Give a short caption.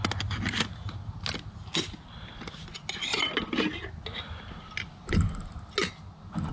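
Metal camp cookware being handled.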